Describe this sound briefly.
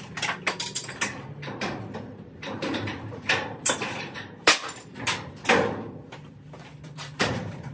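Steel sectional garage door rattling and clanking in its metal tracks.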